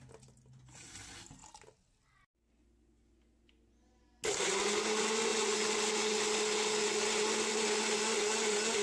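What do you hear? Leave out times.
Electric blender grinding a wet paste of cumin seeds with onion or garlic pieces.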